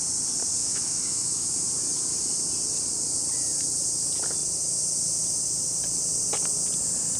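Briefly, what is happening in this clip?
Steady, unbroken high-pitched chorus of insects, a few faint ticks and short faint calls over it.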